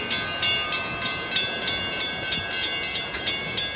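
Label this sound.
passenger train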